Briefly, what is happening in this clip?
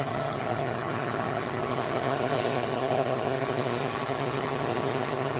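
Sharp automatic top-loading washing machine running empty: the motor hums steadily and the tub turns. The machine runs wired straight to a single timer.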